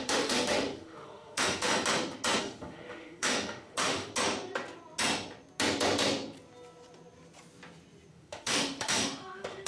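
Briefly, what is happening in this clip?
Hammer blows on a steel chasing punch held against copper sheet, in quick runs of a few blows with short pauses, each blow ringing briefly.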